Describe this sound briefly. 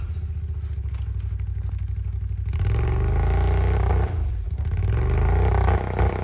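Quad ATV engine revving hard in repeated bursts as it struggles through deep snow with its wheels spinning.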